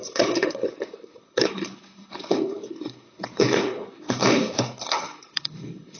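Plastic clicks and rattles from a Pigeon hand chopper, its lid being fitted and turned on the bowl with pieces of dried coconut inside, an irregular run of sharp clicks about once or twice a second.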